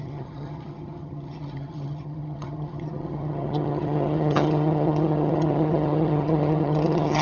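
Steady machine hum of refrigerated drink coolers, growing louder as the camera nears the glass doors, with a couple of faint clicks. The hum drops off suddenly with a sharp click near the end.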